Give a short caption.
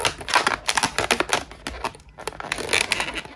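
Inflated latex modelling balloons rubbing and twisting under the hands as they are shaped, in irregular bursts with a couple of short pauses.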